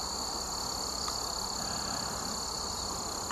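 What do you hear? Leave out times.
Insects trilling steadily outdoors: two continuous high-pitched tones with a few faint chirps, over a low, even background hiss.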